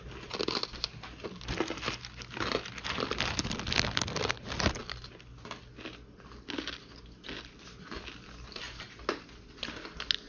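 Plastic food bags and foil packaging crinkling and rustling as hands rummage through them, over a steady low hum, with quicker, sharper crackles near the end.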